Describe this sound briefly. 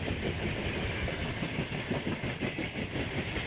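Long freight train of tank cars, gondolas and flatcars rolling past close by: a steady rumble and rattle of steel wheels on the rails, with repeated clicks as the wheelsets cross rail joints.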